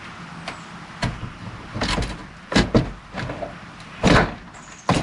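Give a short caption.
RV roof vent fan housing being set into the roof opening and worked into position: a run of knocks and scraping thuds against the roof.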